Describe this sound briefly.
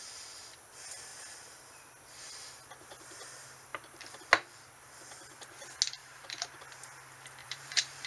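Sharp metallic clicks and clinks as steel gears and a shaft are handled and fitted into an open Peerless MST transaxle case. The clicks come scattered.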